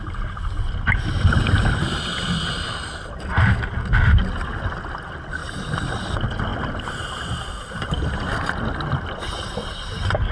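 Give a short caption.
Scuba regulator breathing heard underwater through a camera housing.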